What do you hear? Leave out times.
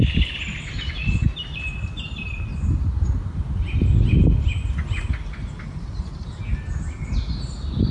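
Several songbirds singing and chirping in the trees, short high notes overlapping throughout, with irregular low rumbles on the microphone.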